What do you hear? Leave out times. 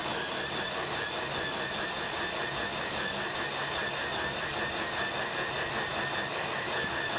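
DeWalt 18V cordless combi drill running steadily under heavy hand pressure.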